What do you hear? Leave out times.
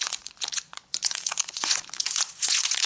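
Foil wrapper of a Pokémon trading card booster pack being torn open and crinkled by hand.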